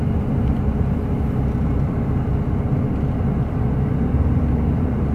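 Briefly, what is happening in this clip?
Scania XT 560 Super's 13-litre six-cylinder diesel running low and steady while the truck is manoeuvred slowly at walking pace, heard from inside the cab.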